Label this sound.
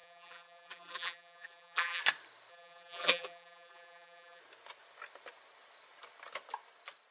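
VCR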